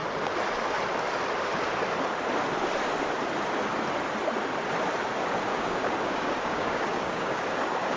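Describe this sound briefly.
River rapids rushing steadily, with a few short sharp clicks scattered over it.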